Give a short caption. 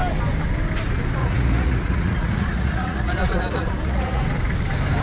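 Busy city street traffic: road vehicles running with a steady low rumble.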